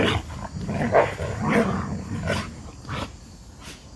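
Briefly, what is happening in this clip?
Two dogs play-fighting, growling and grumbling at each other in rough bursts.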